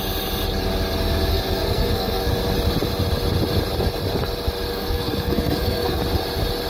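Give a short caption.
Iveco Stralis truck's diesel engine running steadily to power the hydraulics of its Terex Atlas TLC 105.2 crane, with a steady tone over the rumble.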